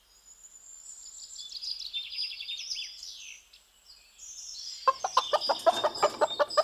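Hens clucking in a quick run of short clucks that starts about halfway through and is the loudest sound. Before it, from about half a second in, small birds chirp faintly in high tweets, a morning ambience.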